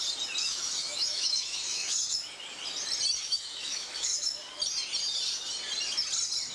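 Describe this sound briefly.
A dense chorus of many birds chirping and calling high-pitched, steady throughout.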